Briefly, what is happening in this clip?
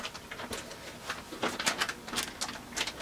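Creamy noodle-and-ground-venison sauce simmering in a skillet on an electric coil burner, bubbles popping and crackling at irregular intervals.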